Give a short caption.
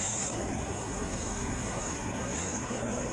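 Steady street traffic noise.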